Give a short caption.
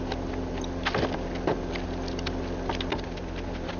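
Parts of a security floodlight fixture being handled on a steel saw table: irregular clicks and clatters of plastic and metal pieces and rustling plastic packaging, with a few sharper knocks, over a steady low hum.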